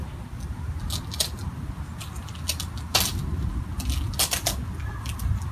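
Scattered sharp snips and crackles of duct tape being cut and pulled off a snake, the loudest about three seconds in, over a low steady rumble.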